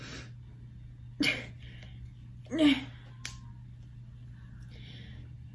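Short breathy huffs and a brief effortful vocal sound from a girl straining to open a stuck setting spray bottle, with a single sharp click a little before the middle.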